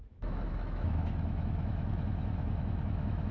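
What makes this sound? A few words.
truck engine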